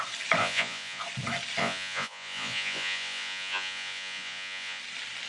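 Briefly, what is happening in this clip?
Corn kernels and chopped scallions sizzling in a nonstick frying pan while a wooden spatula stirs them, with frequent clicks and scrapes of the spatula against the pan.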